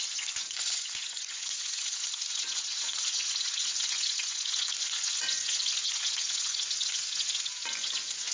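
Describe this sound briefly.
Sausage links frying in hot oil in a cast iron skillet: a steady sizzle with crackling spatter, and a few light clicks of metal tongs as the links are turned.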